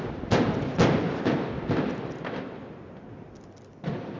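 Demolition explosive charges going off in quick sequence, about two sharp blasts a second, each trailing off in an echo; after a short lull the blasts start again near the end.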